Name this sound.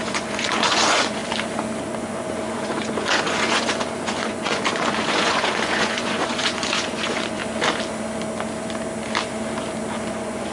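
wrapping paper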